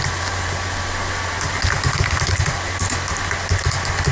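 Typing on a computer keyboard: quick runs of keystrokes with short pauses between them, over a steady low hum.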